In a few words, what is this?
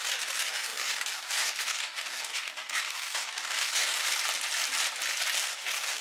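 sizzling pan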